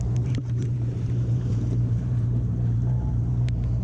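Charter boat's engine running with a steady low hum, with wind on the microphone and a few faint clicks.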